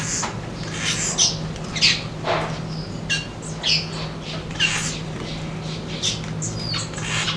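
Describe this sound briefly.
A flock of small seed-eating birds, southern masked weavers among them, chattering and chirping at a seed feeder.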